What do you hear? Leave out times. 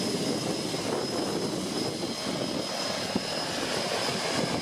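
Turboprop engines of a de Havilland Canada Twin Otter floatplane idling: a steady high whine over a constant rushing noise.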